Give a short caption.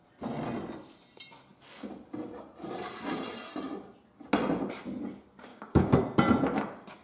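Metal tree-stand rifle rails being slid, scraped and set down on a plywood tabletop, with several sharp knocks of metal on wood.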